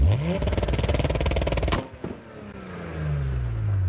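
Car engine revved hard: the pitch climbs quickly, holds high with a fast even pulsing, cuts off with a sharp crack about two seconds in, then the revs fall away slowly.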